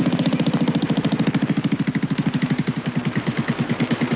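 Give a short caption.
Single-cylinder trials motorcycle engine running at low revs, a quick steady exhaust beat under delicate throttle.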